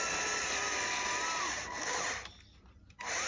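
Battery-powered motor of a remote-control toy tractor whining under heavy load, its pitch sagging slightly. It cuts out about one and a half seconds in, gives a short spurt, goes quiet for under a second, then starts whining again near the end: the motor is straining and stalling because the battery is running down.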